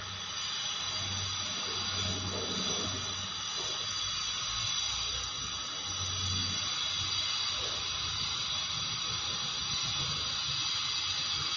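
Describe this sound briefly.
A steady high-pitched hiss made of several fixed whining tones, unchanging throughout, with a faint low hum coming and going underneath.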